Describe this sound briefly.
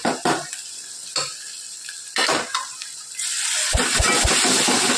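A metal spoon stirring and scraping a spice masala of tomatoes, garlic and chillies frying in oil in an aluminium pot, the contents sizzling.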